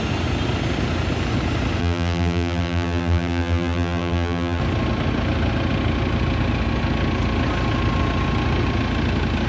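An open jeep's engine running steadily at a slow crawl, a low, even rumble.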